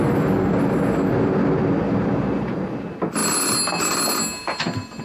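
A steady rumbling noise for the first half, then a desk telephone's bell rings once, a ring of about a second, just past the middle.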